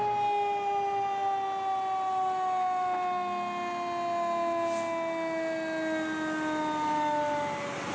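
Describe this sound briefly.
Fire engine siren winding slowly down in pitch as the truck passes.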